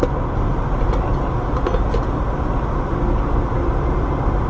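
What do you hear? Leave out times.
Steady road noise of a car driving at highway speed, heard from inside the cabin as an even low rumble.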